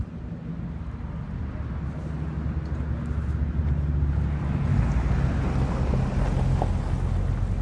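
A motor vehicle's low engine hum growing louder as it approaches, with a rushing road noise swelling about five seconds in and easing slightly near the end.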